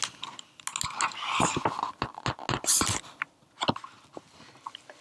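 Close handling noise right at the microphone: a busy run of short clicks and rustles for about three and a half seconds, then a few sparse clicks before it falls quiet.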